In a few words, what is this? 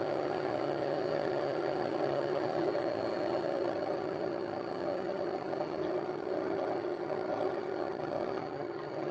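drill press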